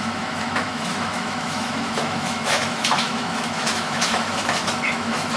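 Steady background hum of a room appliance, with irregular crinkles and clicks from a cardboard cake box with a plastic window being handled.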